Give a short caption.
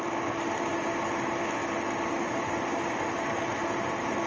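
Countertop blender motor running steadily, blending soft tofu, cashews and water into a creamy dressing.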